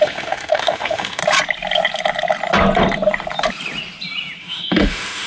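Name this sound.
pouring water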